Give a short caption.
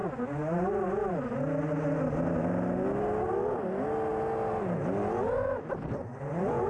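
6-inch FPV racing quadcopter's brushless motors and propellers, heard from its onboard camera. It gives a loud, steady whine that rises and falls in pitch over and over as the throttle is worked in flight, with brief drops when it is throttled back.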